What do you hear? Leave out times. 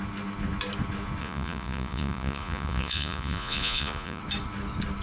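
Metal spoons clinking against ceramic plates a few times.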